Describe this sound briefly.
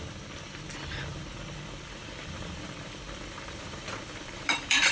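Tocino pieces simmering in water in an aluminium wok, a steady bubbling hiss as the liquid cooks down.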